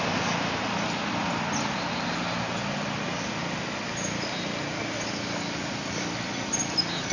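Outdoor ambience: a steady wash of background noise with a faint low hum under it, and faint high bird chirps now and then.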